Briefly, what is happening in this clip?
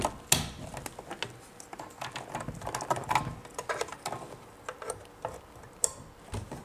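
Small irregular plastic clicks and handling knocks as an RJ45 Ethernet patch cable is plugged into an access point's port and a PoE switch port.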